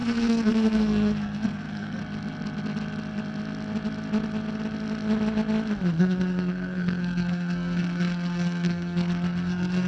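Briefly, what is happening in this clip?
600 cc supersport racing motorcycle engine at high revs, heard from the bike's onboard camera with wind rush.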